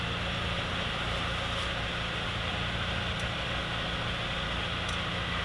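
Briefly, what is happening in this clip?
A fishing boat's engine running steadily with an even low hum, and one sharp click late on.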